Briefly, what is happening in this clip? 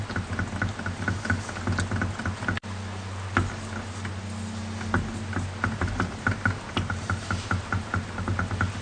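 Model Ringbom Stirling engine with a revolving cylinder running at about 250 to 300 rpm: a fast, even ticking over a low steady hum.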